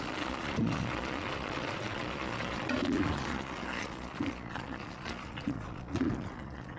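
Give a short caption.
Minced chicken mixture simmering in broth in a pan, a steady bubbling hiss.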